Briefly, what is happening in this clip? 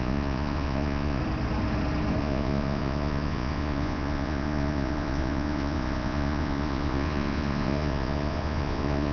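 Tadano ATF 180G-5 all-terrain crane's diesel engine running steadily at idle, heard close beside the carrier, with a steady hum over the low rumble.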